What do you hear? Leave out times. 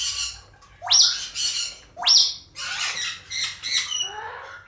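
Congo African grey parrot tearing and chewing a cardboard cereal box with its beak: many short ripping and crunching noises in irregular clusters. The parrot also calls here and there.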